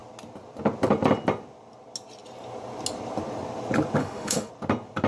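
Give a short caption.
Hard knocks and clinks of a metal utensil striking a frozen block inside a glass pitcher, trying to break the ice loose.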